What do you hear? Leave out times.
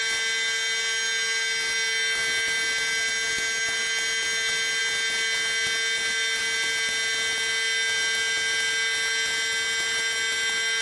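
Steady electric motor hum with a set of high, unchanging whining tones, running the whole time the HVLP spray gun is laying on basecoat.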